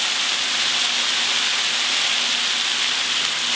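Chicken stock sizzling steadily in a hot nonstick pan of toasted arborio rice, a first ladle of liquid being absorbed at the start of cooking risotto.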